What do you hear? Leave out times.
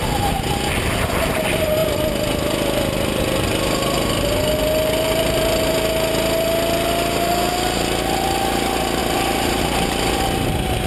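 Rental go-kart's small engine running hard on track, heard close from the driver's seat.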